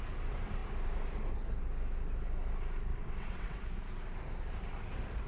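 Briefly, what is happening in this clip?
Off-road 4x4 driving along a rough dirt track, heard from inside the cab: a steady engine drone under a loud low rumble and noise from the track and wind.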